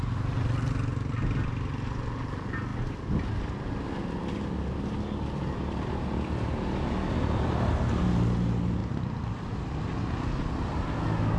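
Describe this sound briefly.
Street traffic: motor vehicles driving past, their engines running over steady road noise that rises and falls as they come and go.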